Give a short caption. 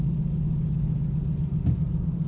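Steady road noise of a car heard from inside the cabin: engine hum and tyres on a wet freeway, with a few light clicks here and there.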